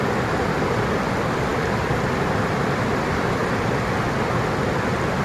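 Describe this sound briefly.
Shallow stream running over stones: a steady, even sound of flowing water.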